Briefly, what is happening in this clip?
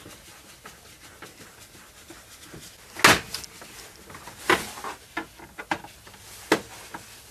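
Plastic interior trim panels on a Can-Am Maverick X3's centre console being worked loose with a screwdriver and by hand: scattered clicks and rubbing.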